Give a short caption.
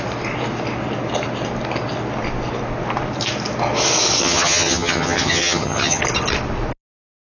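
Spaghetti being slurped and chewed.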